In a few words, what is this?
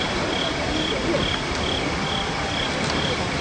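cricket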